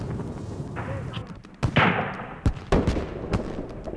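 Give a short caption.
Battlefield gunfire and explosions: irregular sharp shots and heavier blasts over a constant rumble.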